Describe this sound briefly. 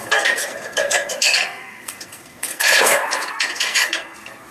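Aluminium boat-hoist frame members clanking and rattling against each other as a column is stood upright and bolted to the bottom frame rail: repeated metal knocks with brief ringing, in several spells of clatter with short pauses between.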